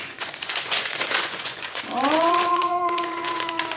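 Clear plastic packaging bag crinkling and rustling as a soft blanket is pulled out of it. About halfway through, a drawn-out vocal sound comes in, sliding up at first and then held on one steady note for about two seconds.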